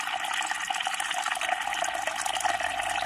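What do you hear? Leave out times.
Water pouring and splashing from a fountain spout into a small garden pond, its sound changing abruptly several times.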